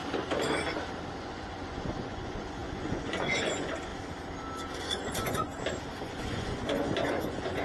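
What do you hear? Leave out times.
Caterpillar hydraulic excavator running steadily at a road dig.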